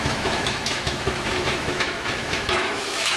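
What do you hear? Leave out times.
Circumferential seam welding machine for LPG gas cylinders at work.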